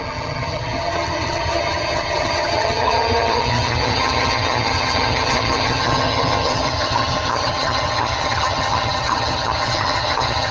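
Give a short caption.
7x14 mini lathe running with its add-on piston oil pump.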